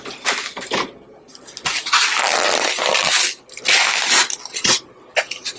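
Intermittent crinkling and rustling from hands handling something out of sight, in several bursts, the longest lasting about a second and a half from about one and a half seconds in.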